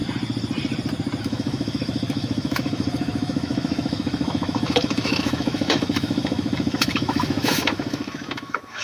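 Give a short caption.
A small engine running steadily.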